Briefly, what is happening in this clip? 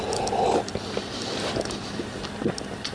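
Domestic pigeons moving about in a wooden box: scattered light clicks, taps and scrapes.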